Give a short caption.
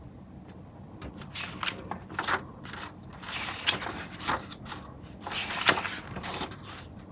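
Hands working on a plastic scale-model kit, making repeated bursts of rustling and crinkling with small clicks.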